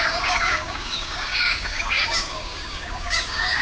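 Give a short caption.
Small birds calling: a busy scatter of short chirps and twitters.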